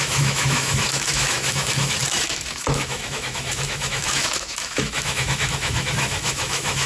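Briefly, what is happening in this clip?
Japanese baren rubbed over tissue paper on a sheet laid on an inked woodblock, a continuous scratchy rubbing and paper rustle that rises and falls with each stroke.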